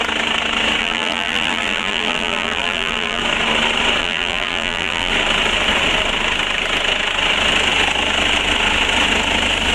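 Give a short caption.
Eurocopter Colibrí helicopter flying close.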